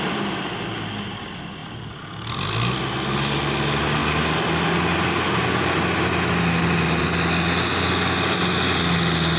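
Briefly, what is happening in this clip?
Kubota farm tractor's diesel engine running steadily under load while working a flooded rice paddy.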